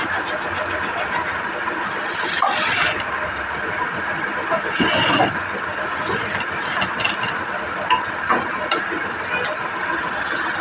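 Wood lathe running steadily, with a turning tool cutting the spinning wood in a few brief, louder passes.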